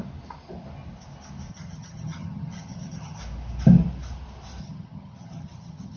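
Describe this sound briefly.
Pencil scratching faintly on freshly carved wood in short drawing strokes.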